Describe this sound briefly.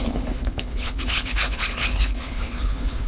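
Thin printed paper and file-folder card rustling as they are picked up and handled, in faint, scattered scratchy stretches with a few light clicks.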